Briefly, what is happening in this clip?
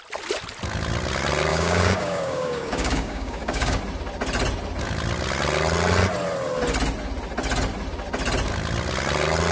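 Tractor engine running with a regular beat.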